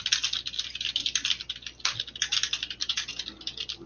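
Computer keyboard being typed on: a quick, irregular run of faint key clicks, with a short pause about two seconds in.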